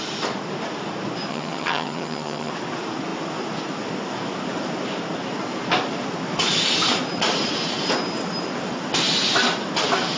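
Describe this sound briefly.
Automatic L-bar shrink wrap packing machine running.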